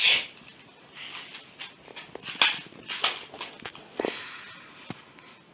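A girl sneezes loudly into her hand near the start, followed by several shorter sharp sneezes or sniffs and the crinkle of a plastic tissue packet as a tissue is pulled out.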